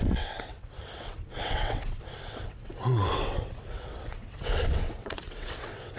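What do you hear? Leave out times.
A person breathing hard from the exertion of climbing steep steps.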